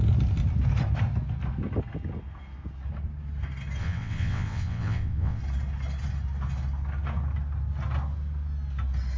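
A tipper truck tipping a load of rock, the rocks tumbling and clattering out over about two and a half seconds. Then a Komatsu PC200 excavator's diesel engine running steadily as its bucket digs through rocky soil, with scattered clanks and scrapes.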